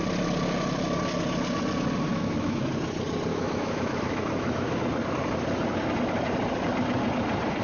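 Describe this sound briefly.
Diesel locomotive hauling a passenger train, its engine drone growing louder as it approaches.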